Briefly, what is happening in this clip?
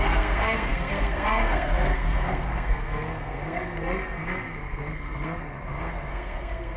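Snowmobile engine running under load, heard from on board.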